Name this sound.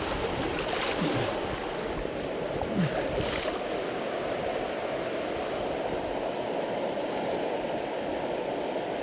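river rapids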